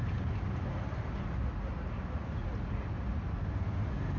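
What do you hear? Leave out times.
Steady low outdoor background rumble, with no clear bird call standing out.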